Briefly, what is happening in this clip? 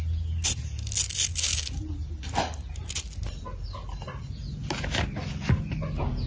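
Knife cutting through a ripe mango and slices being set on a plate: scattered clicks and scrapes.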